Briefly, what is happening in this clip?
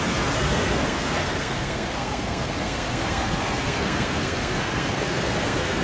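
Steady beach ambience: a continuous wash of ocean surf and wind, with scattered voices of people on the beach.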